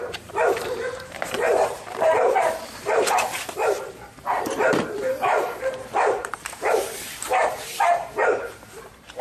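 A dog barking over and over, about two barks a second, with a few sharp clicks in between.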